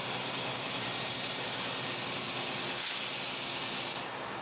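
Scania 124L truck on the move, heard from inside the cab: a steady rush of wind and road noise over the low hum of its straight-six diesel. A short louder hiss comes about three seconds in, and the high rushing drops away suddenly near the end.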